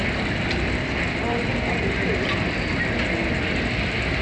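Airport baggage carousel running: a steady mechanical rumble and rattle from its moving metal plates, with a few faint clicks.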